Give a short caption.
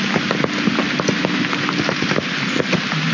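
Heavy rain falling on a camp tarp, a steady hiss of rain thick with the sharp hits of single drops.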